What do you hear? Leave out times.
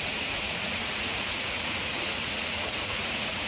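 Steady rushing outdoor background noise.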